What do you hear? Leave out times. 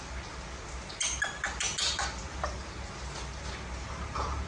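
Short, high-pitched animal chirps in two quick runs of several calls each.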